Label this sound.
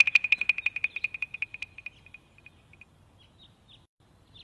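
animal call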